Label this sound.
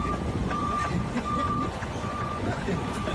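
backup alarm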